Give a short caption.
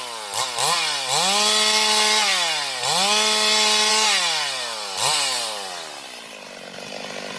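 Two-stroke chainsaw cutting into the base of a tree trunk.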